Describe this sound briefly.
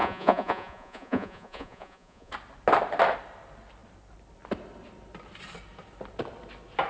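Irregular dull thunks and knocks from a steel office cabinet being opened and objects on its shelves handled, about a dozen separate hits in a small room.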